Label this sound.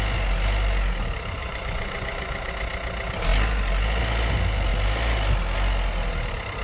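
car engine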